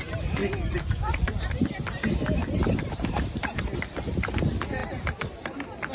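Hooves of a small pony clip-clopping on a tiled path as it is led at a walk, a run of irregular clicks, with faint voices underneath.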